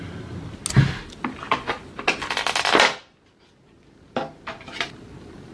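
Clear plastic takeout container lid being pried off its tray: a run of crackling snaps and crinkles, thickest just before it comes free. After a short break, a few lighter plastic clicks as the lid is set down.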